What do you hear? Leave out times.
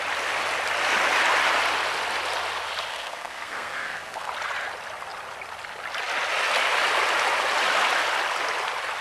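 Small sea waves washing onto the shore.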